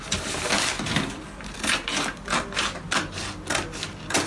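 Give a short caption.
Fabric scissors snipping through stiff brown craft-paper pattern, a quick run of sharp snips with the paper crackling and rustling as it is turned.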